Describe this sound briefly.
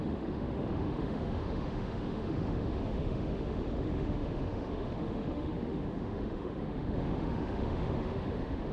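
Ocean surf washing steadily onto a beach, with wind buffeting the microphone.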